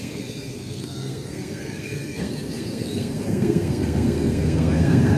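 Electric hair clippers running with a steady low buzz during a haircut, growing a little louder toward the end as they work close to the ear.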